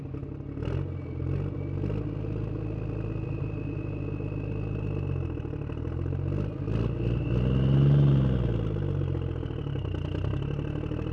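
Vehicle engine idling steadily with a thin high whine over it, revving up and settling back down about seven and a half seconds in, with a few sharp clicks early and again near the middle.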